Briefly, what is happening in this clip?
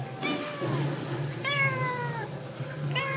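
Domestic cat meowing repeatedly, about five drawn-out meows, each falling in pitch.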